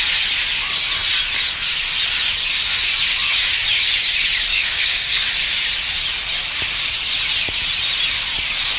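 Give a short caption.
Dense chorus of many birds calling and chattering at once from the trees, a steady shrill mass of overlapping calls with no single bird standing out.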